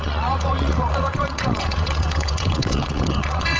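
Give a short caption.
Young footballers and onlookers shouting and calling across an open pitch.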